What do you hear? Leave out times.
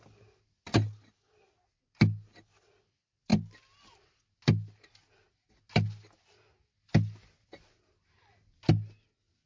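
Repeated heavy thuds, someone striking something over and over.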